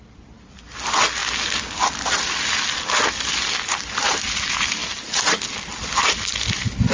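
Floam (foam-bead slime) being squished and kneaded by hand, crackling with frequent sharp pops and snaps, starting about half a second in after near silence.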